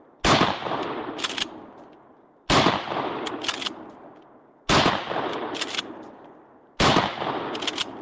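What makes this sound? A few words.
shotgun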